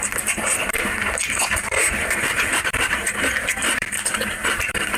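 Close-miked chewing and wet mouth smacking from a mouthful of rice and curry, with sticky clicks of fingers working the food, in a quick irregular run of small sounds.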